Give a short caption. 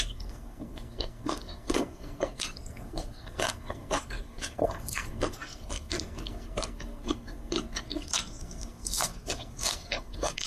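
Close-miked chewing and crunching of fried dried anchovies (dilis) eaten with rice by hand, with many sharp, irregular crunches and wet mouth clicks.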